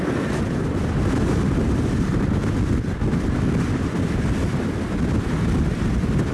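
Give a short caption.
Car driving along the road: a steady low rumble of road and wind noise, with wind buffeting the microphone.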